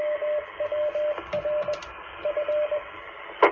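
Icom IC-9700 transceiver's speaker playing a repeater's Morse code identification: a single tone keyed in dots and dashes over a hissy FM signal. Just before the end a loud click, and the audio cuts off.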